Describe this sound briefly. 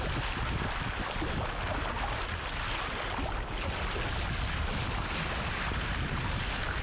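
Wind buffeting the microphone over the steady rush of ocean surf and moving water.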